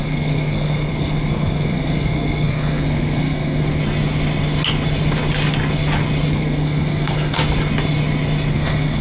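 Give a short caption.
Steady low hum with a faint hiss, broken by a few sharp clicks of plastic bottles and caps being handled.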